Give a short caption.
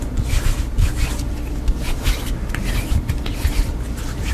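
Close-miked hand sounds: palms and fingers rubbing and sliding together, giving a dry skin-on-skin swishing with many small crackles and taps.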